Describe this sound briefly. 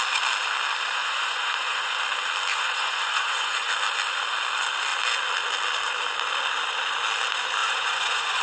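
Steady radio static hissing from the speaker of a Danita 86 six-channel CB radio, tuned to a channel with no voice on it, with a few sharp clicks scattered through.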